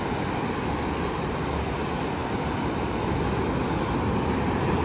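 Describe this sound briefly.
Ocean surf breaking and washing up a sandy beach.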